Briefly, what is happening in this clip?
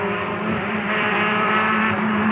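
Peugeot 206 rally car's engine held at high revs, growing louder as the car approaches.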